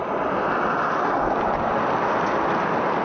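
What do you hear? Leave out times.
Rushing noise of a vehicle passing by on a road, with no clear engine note.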